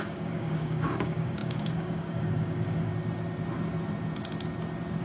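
Computer mouse clicking: a few single clicks, then two quick runs of several rapid clicks, over a steady low hum.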